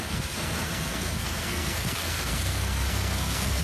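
Motorboat engine running steadily under way, with wind and water noise; the engine hum grows louder about two and a half seconds in.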